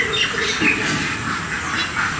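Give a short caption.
Birds chirping and calling.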